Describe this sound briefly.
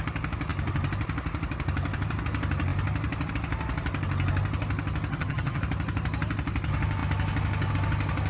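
Small crawler bulldozer's diesel engine running steadily under load with a rapid knocking beat as its blade pushes soil.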